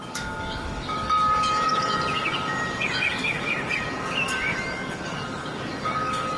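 Wind chimes ringing in a breeze, with long clear tones and the loudest strike about a second in, another near the end. Birds chirp in short quick notes in the middle.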